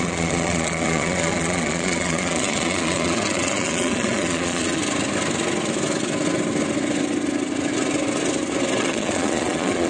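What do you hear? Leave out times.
Diesel-electric locomotive engine running steadily as the train pulls past at low speed.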